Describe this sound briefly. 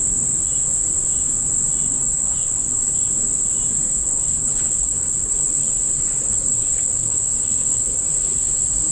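Chorus of insects, typical of crickets: a continuous, unchanging high-pitched trill.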